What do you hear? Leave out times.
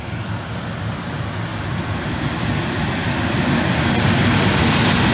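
An FS E.652 electric locomotive sounds its horn in two pairs of short blasts as it approaches.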